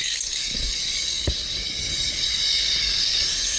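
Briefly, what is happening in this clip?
Zipline trolley pulley running along a steel cable.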